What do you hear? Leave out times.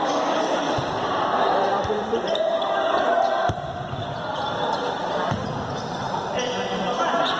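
Futsal ball being kicked and bouncing on a hard indoor court, with short knocks echoing in a large gymnasium, under near-continuous shouting voices of players and spectators.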